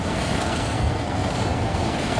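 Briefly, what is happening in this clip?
Freight train of autorack cars rolling past on steel rails: a steady heavy rumble of wheels, with runs of clicks as the wheels cross the rail joints.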